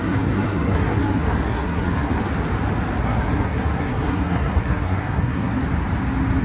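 Wind buffeting the microphone: a steady low rumble, with a faint hum near the start and again near the end.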